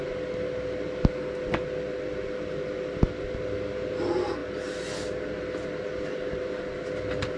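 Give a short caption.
Steady outdoor hiss with a faint steady hum, broken by a few sharp taps as a boulderer's hands and shoes hit the rock.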